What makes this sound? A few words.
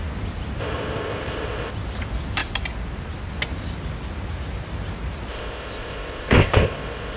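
recurve bow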